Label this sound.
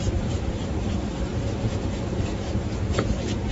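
paintbrush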